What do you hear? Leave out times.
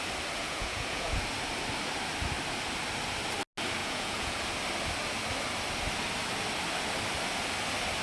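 Steady rushing of a three-tiered waterfall, an even hiss of falling water.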